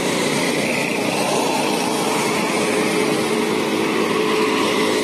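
Steady outdoor background noise with the faint hum of a distant engine, clearer in the second half.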